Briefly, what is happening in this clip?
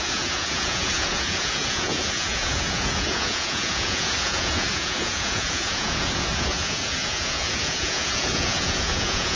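Hurricane-force wind and driving rain in a steady, loud rush, gusting unevenly, with wind buffeting the microphone.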